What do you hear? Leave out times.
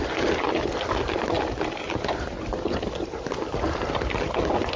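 Mountain bike climbing a dirt trail: tyres crunching over dirt and small stones, with many irregular clicks and rattles from the bike as it goes over bumps.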